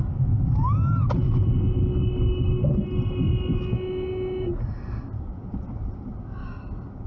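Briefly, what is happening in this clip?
Steady low road and engine rumble heard from inside a car in slow traffic.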